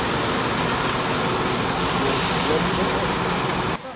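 Steady, loud roadside noise at a night-time crash scene on a wet highway, a hiss with no clear single source, with faint voices in the background. It cuts off abruptly near the end.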